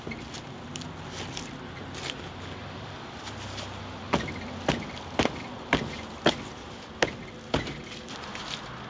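A wooden plank being kicked or knocked into place by the truck's tyre: about eight sharp wooden knocks roughly half a second apart, starting about four seconds in, after some quieter handling and rustling.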